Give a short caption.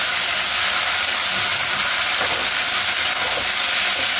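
Onion-tomato masala sizzling steadily in hot oil in a kadai as it is stirred, with a few faint knocks of the spoon against the pan.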